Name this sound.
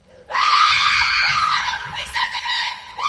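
girls screaming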